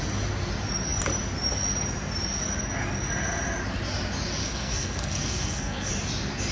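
Insects chirping in a high-pitched trill that comes and goes in repeated stretches. A single sharp crack comes about a second in as a cooked crab shell is broken apart.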